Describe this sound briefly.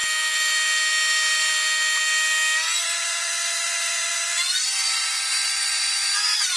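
Bosch diesel injection-pump test stand driving a P7100 inline injection pump during a fuel-delivery balancing run, a steady high machine whine.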